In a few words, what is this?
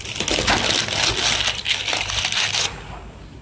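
plastic wrap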